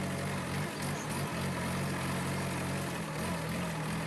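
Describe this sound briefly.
Small Mahindra tractor's diesel engine running steadily at low speed as it drives through mud.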